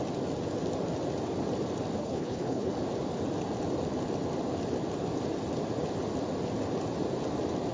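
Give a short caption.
Steady rush of river water flowing over rocks and shallow riffles, an even, unbroken rumble.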